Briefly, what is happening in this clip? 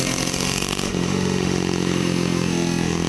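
Honda Monkey 125's single-cylinder four-stroke engine running under way, loud and steady.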